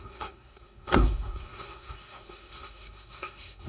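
Soft rustling and scraping of clothing as a long skirt is held up and shifted, with a soft low thump about a second in and a brief, louder sound near the end.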